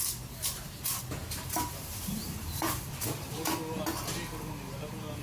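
A large fish-cutting knife working down a skipjack tuna on a wooden block: about five sharp knocks, several with a short metallic ring, the loudest about three seconds in. A steady low hum runs underneath.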